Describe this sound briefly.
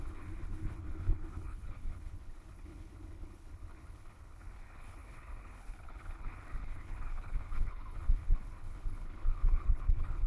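Small motorcycle engine running on a rough, rocky dirt trail, with wind rumbling on the camera's microphone.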